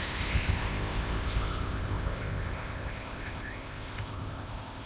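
Car engine running close by. Its low hum grows louder about a second in and eases off after about three seconds.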